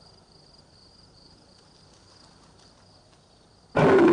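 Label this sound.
apes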